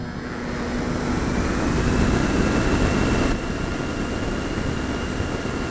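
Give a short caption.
Onboard sound of an E-flite Pitts electric RC model biplane in flight: the steady whine of its electric motor and propeller over wind rush on the camera, the whine wavering in pitch.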